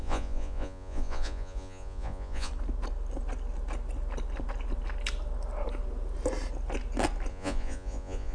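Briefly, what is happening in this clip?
Close-up mouth sounds of a person biting into and chewing soft Korean fish cake (eomuk), picked up by a clip-on microphone. It is a steady run of short, close, sticky clicks and chews.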